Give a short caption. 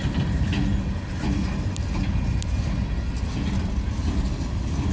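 Freight cars of a slow-moving freight train rolling past: a steady low rumble of steel wheels on rail, with a few sharp clicks scattered through it. The train is held to slow orders while track workers clear the diamonds of snow and ice.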